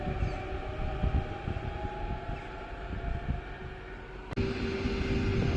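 Variable-frequency (inverter) traction drive of a French SNCF double-deck electric train whining as it runs, several tones sliding slowly in pitch over the rumble of the train. About four and a half seconds in, the sound changes abruptly to a steadier hum.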